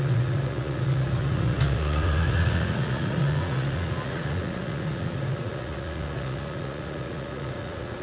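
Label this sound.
motor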